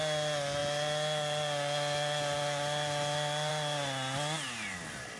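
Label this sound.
chainsaw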